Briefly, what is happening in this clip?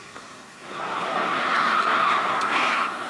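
Sound of a Snapchat video snap playing through a small phone speaker.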